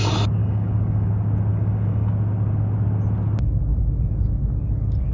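Steady low rumble with a hum in it. About three seconds in it changes abruptly and becomes deeper.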